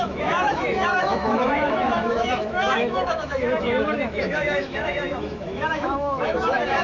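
Several people talking at once, their voices overlapping into an unbroken babble with no single clear speaker.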